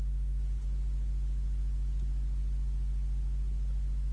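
Steady low electrical hum with a buzzy string of overtones, picked up through the microphone and recording chain, unchanging throughout.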